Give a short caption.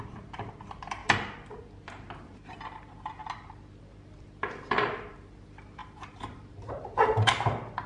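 Steel pliers working rusty pins and linkage loose on a pressed-steel Tonka T6 toy bulldozer: irregular metal clinks, taps and short scrapes as the parts are gripped, pulled off and set down.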